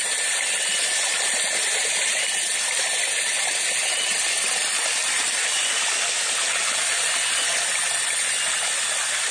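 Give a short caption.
A small forest stream rushing over rocks, a steady hissing wash of water.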